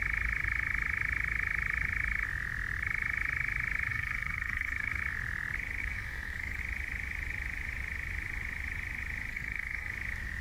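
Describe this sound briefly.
European nightjar churring.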